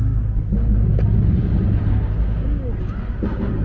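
Steady low rumble of distant city traffic, with faint voices of people nearby and a single click about a second in.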